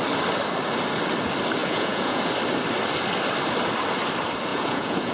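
Whitewater river rapids rushing and churning around a raft, a steady loud wash of water noise.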